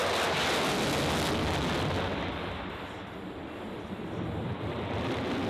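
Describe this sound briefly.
F-35B Lightning II's Pratt & Whitney F135 jet engine in afterburner: loud, rumbling jet noise with crackling as the jet banks and climbs.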